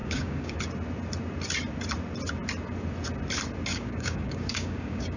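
Tarot cards being shuffled by hand before a card is drawn: an irregular run of short, sharp card snaps, about three a second.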